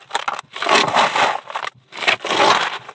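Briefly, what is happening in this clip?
Wet concrete mix being scraped up off a floor with a hand scoop and trowel.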